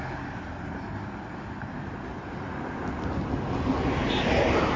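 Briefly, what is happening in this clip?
Cars passing one after another on a road, about five pass-bys, each swelling in and fading out with tyre and engine noise.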